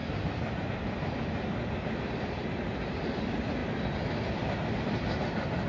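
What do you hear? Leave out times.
Freight train of covered hopper cars rolling steadily past, steel wheels running on the rails with occasional clicks over the joints.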